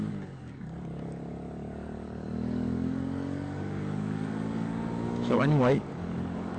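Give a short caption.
Kymco K-Pipe 125's single-cylinder four-stroke engine while riding, heard from inside the rider's helmet.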